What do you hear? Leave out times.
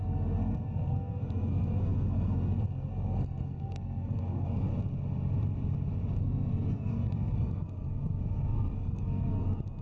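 Diesel railcar accelerating away from a station, heard from inside the cabin: a steady low running rumble under a whine that climbs slowly in pitch as the train gathers speed.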